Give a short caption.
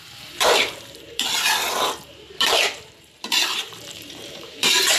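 Spatula scraping and knocking against a metal kadai as penne pasta with vegetables and sauce is stirred and tossed.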